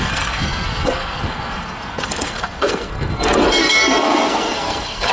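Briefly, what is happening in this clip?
Brushless electric motor of an FTX Ramraider 1/10 RC monster truck being driven, its whine rising and falling with the throttle.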